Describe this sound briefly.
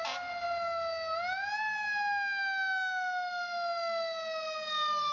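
Radio dispatch alert tones.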